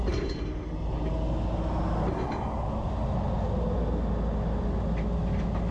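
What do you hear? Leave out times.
A tow truck's engine gives a heavy, steady low rumble.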